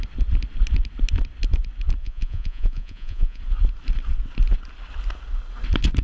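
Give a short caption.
Wind buffeting the microphone of a dog-mounted action camera, with a fast, irregular string of knocks and thumps as the camera jolts with the running dog's strides.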